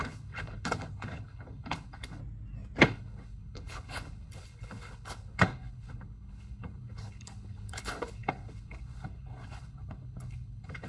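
Plastic front grill and trim panels of a Mercedes Sprinter van being pushed and snapped back into place by hand. A run of light clicks and knocks, with two sharper thunks about two and a half and five and a half seconds in.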